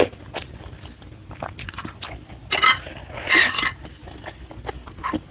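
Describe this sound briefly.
Close-miked mouth sounds of a person chewing a mouthful of bakso tahu and noodles in spicy broth, with irregular sharp crunchy clicks and smacks.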